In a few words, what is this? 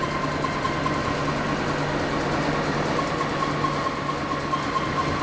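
shake table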